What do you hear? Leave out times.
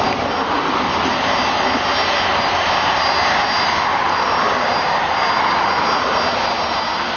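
Airliner's engines running at the airport.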